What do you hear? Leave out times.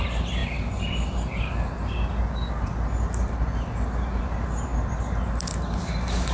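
Outdoor yard ambience.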